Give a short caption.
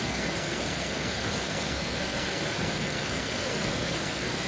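Small rocky stream rushing and splashing over boulders down a low cascade: a steady, unbroken rush of water.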